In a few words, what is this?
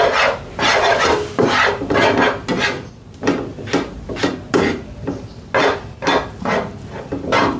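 spatula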